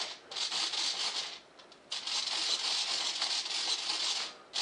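Scratchy rubbing noise from the handheld camera's microphone being handled, in four bursts of hiss, the longest about two and a half seconds, with short gaps between.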